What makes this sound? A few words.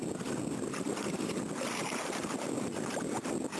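wind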